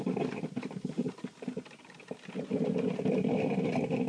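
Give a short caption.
Cuisinart drip coffee maker gurgling while it brews.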